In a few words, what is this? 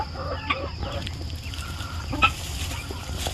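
poultry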